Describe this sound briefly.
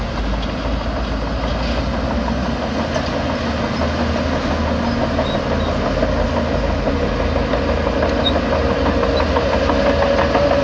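Heavy diesel engines of earthmoving machines running steadily, with a faint whine that glides up and down in pitch now and then.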